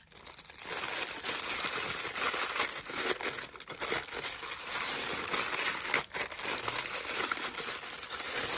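Plastic packaging crinkling and rustling as hands unwrap bubble wrap and a clear plastic bag from a metal microphone desk clamp. The crinkling is irregular and continuous, and stops shortly before the end.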